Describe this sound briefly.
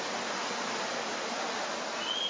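Steady splashing of monofin swimmers racing in an indoor pool, mixed with echoing crowd noise in the hall.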